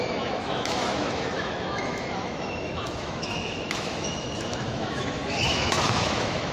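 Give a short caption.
Badminton rally in a large hall: rackets striking the shuttlecock with sharp cracks and shoes squeaking on the court floor, over a steady background of voices echoing in the hall.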